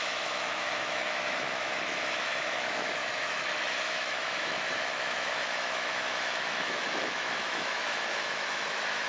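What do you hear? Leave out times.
Diesel engines of large John Deere four-wheel-drive tractors running steadily and loud, with the pitch rising and falling now and then as they rev.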